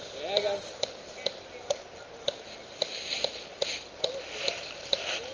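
Airsoft guns firing single shots: sharp clicks at irregular spacing, about two or three a second. Dry leaves crunch underfoot in the middle.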